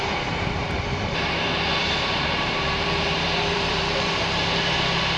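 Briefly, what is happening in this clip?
Twin jet engines of an Airbus A320-family airliner running at low taxi power as it moves along the runway.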